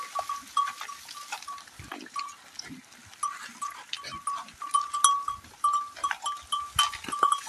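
A flock of sheep on the move: occasional bleats and hoof steps, with a small bell clinking again and again at one pitch.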